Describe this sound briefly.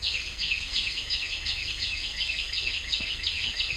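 Insects chirping in a fast, even, high-pitched pulse that runs on without a break.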